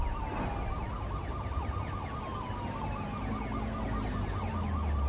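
Siren-like wailing: a wavering tone with repeated slow falling pitch glides, over a low bass hum that swells just past the middle.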